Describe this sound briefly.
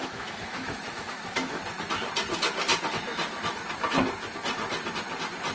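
A wedge of hard Parmigiano cheese scraped over a metal grater: a continuous run of quick, irregular rasping strokes.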